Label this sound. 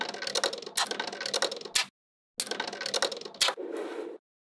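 magnetic balls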